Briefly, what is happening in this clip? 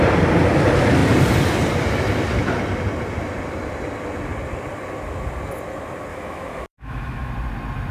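Trains passing at the lineside. A rumble fades away, breaks off suddenly.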